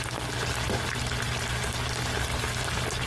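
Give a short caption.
Food in a thick red sauce sizzling and crackling in a small frying pan on a camping burner, with a few sharp clicks.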